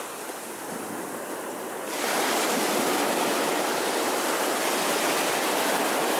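Small ocean waves breaking and washing up over a sandy beach at the water's edge, the surf growing louder about two seconds in.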